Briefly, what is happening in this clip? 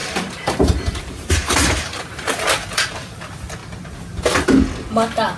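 Nerf foam-dart blasters firing and darts striking: a scattered series of sharp snaps, several coming in quick pairs or triples.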